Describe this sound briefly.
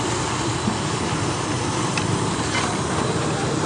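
Steady sizzling hiss of potatoes deep-frying in a pan of hot oil, over a continuous low rumble.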